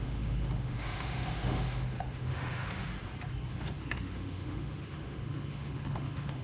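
A brass chiming-clock movement handled by hand: a brief rustle, then a few faint, irregular small metallic clicks, over a low hum.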